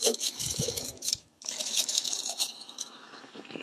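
Crumpled aluminum foil being dropped into a glass flask of hydrochloric acid: light crinkles and a scatter of small clinks against the glass. Under them is a faint hiss as the acid starts to attack the aluminum.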